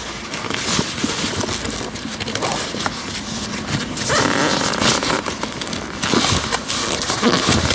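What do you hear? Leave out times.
Hands handling an old leather gear gaiter on an Opel Corsa C's gear lever: leather rustling and crinkling with scattered plastic clicks as the gaiter and its plastic frame are worked loose from the console.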